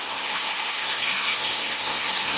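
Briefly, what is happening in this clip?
Large vertical band saw ripping a sengon (albizia) log lengthwise: the blade cuts through the wood with a steady, loud, high hiss and a few held tones.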